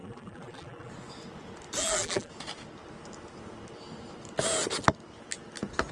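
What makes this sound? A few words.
cordless drill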